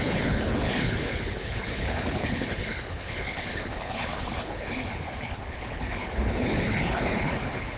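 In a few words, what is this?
train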